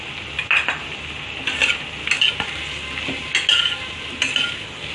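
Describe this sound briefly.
Steel spoon stirring and scraping potato cubes frying in a stainless-steel pot, with irregular clinks and scrapes against the metal over a steady sizzle.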